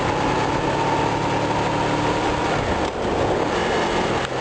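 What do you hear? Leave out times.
Honda VFR800 V4 sport-bike engine running under way, heard from the rider's seat with wind rush over the microphone. The engine note holds steady.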